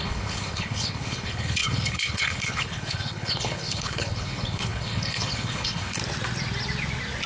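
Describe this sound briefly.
Close-up eating sounds of stir-fried snake being picked at and chewed, with scattered sharp clicks of plastic chopsticks against the plates.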